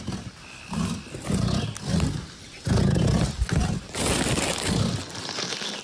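Worm fiddling: a sapling stake driven into the ground being rubbed, making rough, groaning strokes in uneven bursts, the loudest about three seconds in and again a second later. The vibration goes down through the ground and roots to drive earthworms up to the surface.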